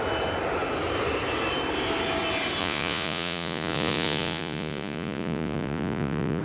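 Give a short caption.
A Boeing 777 Freighter's two GE90-110B1L turbofans on final approach, passing low overhead.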